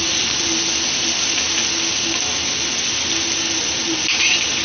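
Jalebis deep-frying in hot oil in a pan: a steady sizzle, with one sharp click about four seconds in.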